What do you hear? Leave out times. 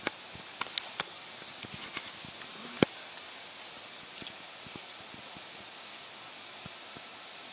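KiHa 48 diesel railcar rolling slowly into a station.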